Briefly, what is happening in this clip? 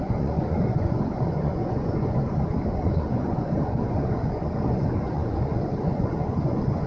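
Steady cabin roar of a Boeing 777-300ER in flight: a deep, even rumble of engine and airflow noise, with a few faint clicks.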